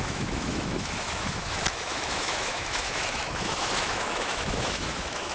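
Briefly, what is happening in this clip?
Fast river rapids rushing, with wind buffeting the microphone.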